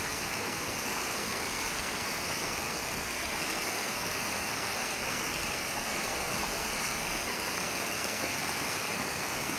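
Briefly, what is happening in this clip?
Fast, muddy floodwater surging down a street as a churning torrent: a loud, steady rushing of water.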